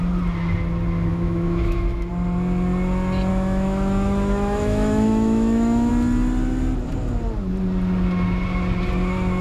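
Supercharged Honda K20 four-cylinder engine in a Civic, heard from inside the cabin on track. The engine note climbs steadily for several seconds, falls back sharply about seven seconds in, then holds steady.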